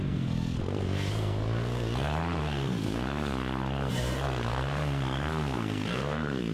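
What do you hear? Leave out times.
Pit bike engine revved hard and eased off over and over as it is ridden around a dirt track.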